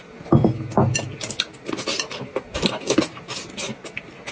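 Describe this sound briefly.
Eating sounds at a table: light clicks and taps of chopsticks against porcelain plates and bowls, soft chewing, and a boiled egg being peeled.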